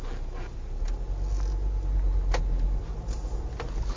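Car cabin noise: low engine and road rumble as the car moves slowly through congested traffic, a little louder through the middle. A single sharp click about two and a half seconds in.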